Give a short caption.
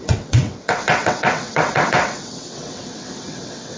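Kitchen knife chopping on a cutting board, slicing cucumber into matchsticks.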